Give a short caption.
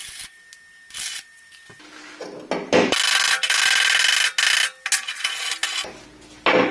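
Stick-welding arc from a homemade welder built from a refrigerator compressor's motor coil: crackling and hissing in several bursts.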